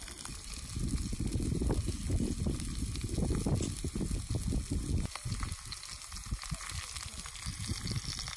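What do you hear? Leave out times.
Beef steaks sizzling on a fire-heated flat stone, a steady hiss.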